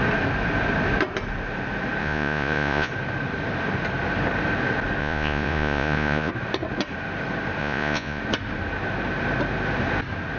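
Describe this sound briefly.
A steady mechanical drone with a constant high whine runs under scattered metallic clanks and knocks as a heavy cast-metal porthole cover is handled and fitted on its hinge pin against the porthole frame.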